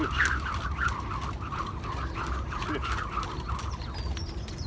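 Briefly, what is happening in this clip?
Jump rope swung side to side in side swings with switches of the leading hand, the rope slapping the pavement in quick, regular strokes over a continuous whoosh through the air.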